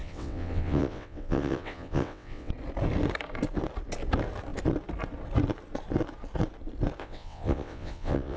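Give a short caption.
Close-miked biting and chewing of a block of shaved ice coated with buckwheat: dense, irregular crunching and crackling.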